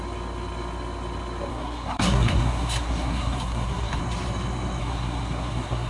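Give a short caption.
Steady room hum.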